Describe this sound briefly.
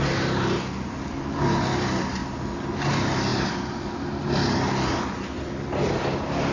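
An engine runs steadily below, a low even hum that holds through the whole stretch.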